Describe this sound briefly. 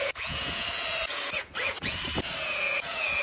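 Cordless drill working into pallet wood in about six short runs of a steady motor whine. Each run falls in pitch as it stops.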